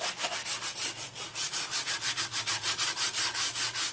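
Coarse 36-grit sandpaper on a hand sanding block scrubbed rapidly back and forth over an epoxy-and-brass repair on a Briggs & Stratton engine block, about five strokes a second. The face is being sanded down flush for the carburetor and exhaust gaskets.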